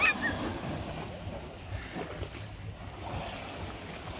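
Tidal river water surging over stone steps and washing across a flooded riverside path, with wind on the microphone. A burst of high-pitched squeals dies away about half a second in.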